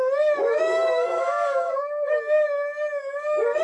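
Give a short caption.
Alaskan malamutes howling together: long, wavering howls from several dogs overlapping, the dogs in the room joining malamutes howling on a television.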